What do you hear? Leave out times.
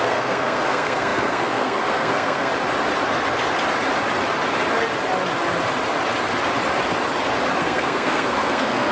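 Lionel O-gauge toy trains running on metal track, a steady rolling noise of their motors and wheels.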